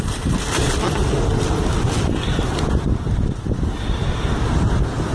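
Thin plastic shopping bag rustling and crackling as a hand digs through VHS tape cases inside it, with irregular small knocks and wind rumbling on the phone microphone.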